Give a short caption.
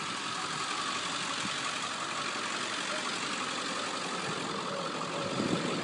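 2001 Ford F-350's 7.3-litre Power Stroke V8 turbo-diesel idling steadily while running dual-fuel on diesel and natural gas.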